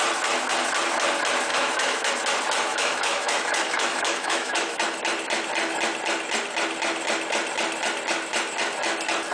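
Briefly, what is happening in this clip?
High-speed mechanical punch press punching teeth into a steel band saw blade strip.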